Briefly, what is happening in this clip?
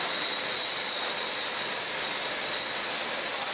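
Billet continuous casting machine running: a steady, loud hissing rush with a constant high whine over it.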